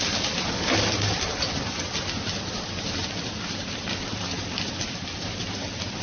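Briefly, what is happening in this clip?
Hot oil sizzling and crackling around a patty shallow-frying in a non-stick frying pan.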